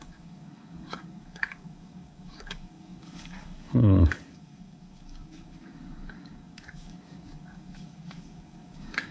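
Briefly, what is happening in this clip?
Small metal carburetor parts and a screwdriver clicking and tapping now and then as a Solex PICT28 carburetor is reassembled by hand.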